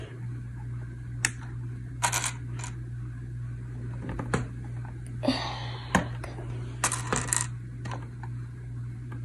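LEGO battle droid minifigures and their plastic parts clicking and tapping as they are pulled off and set down on a baseplate: a string of irregular light clicks with a short rustle of handling about five and a half seconds in.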